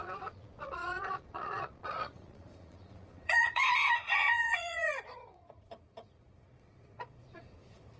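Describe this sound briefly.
Chickens clucking.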